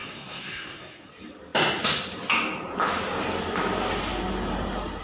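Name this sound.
putty knife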